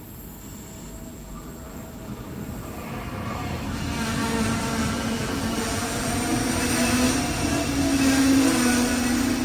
train, station
on train station